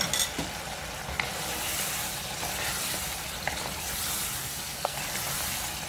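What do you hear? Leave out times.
Pressure-cooked mutton pieces sizzling in oil in a pot as they are browned (bhunai) with ginger-garlic paste.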